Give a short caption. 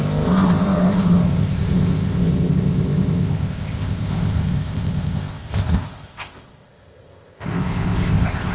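Engine of a VAZ-2101 Zhiguli, billed as a powerful swap, running loudly through its exhaust, with its revs rising and falling several times.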